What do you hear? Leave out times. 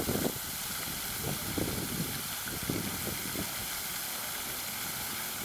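Park fountain jets spraying and splashing into the basin: a steady rushing hiss of falling water.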